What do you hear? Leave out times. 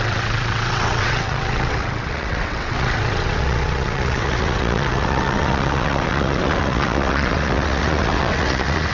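Kart engine running hard at racing speed, heard from onboard.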